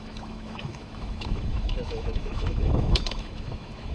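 Wind buffeting the microphone, a steady low rumble, with a faint steady hum under it and a few light clicks about one and a half seconds in and near three seconds in.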